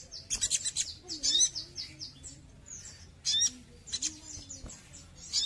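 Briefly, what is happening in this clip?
Sogon (sogok ontong) sunbird singing.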